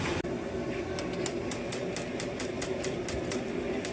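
Metal spatula striking a flat iron griddle in quick, even taps, about five a second, as food is chopped and stirred, over a steady low hum. The tapping starts about half a second in.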